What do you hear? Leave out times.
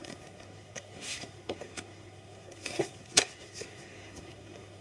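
Rubber concertina air intake hose of an Audi RS6 (C5) being worked side to side off the airbox by gloved hands: scattered rubbing and scraping with a few sharp clicks, about three louder than the rest.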